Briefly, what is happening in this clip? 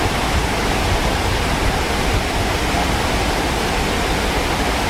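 Stream water rushing and cascading over boulders in white-water rapids, a steady full rush with no letup.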